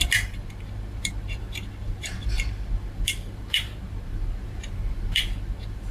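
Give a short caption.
Multimeter probe tips clicking against solder joints and component leads on a circuit board, about a dozen sharp ticks at irregular intervals while connections are traced, over a faint low steady hum.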